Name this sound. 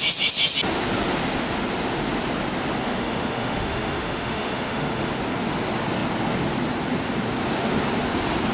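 surf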